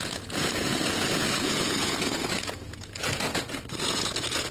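Foil snack-chip bags and a plastic trash bag crinkling as they are handled and pulled out of the bag, with a short pause about two and a half seconds in.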